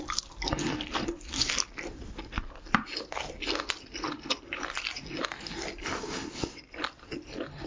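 Close-miked chewing of a full mouthful of food, with irregular crunches.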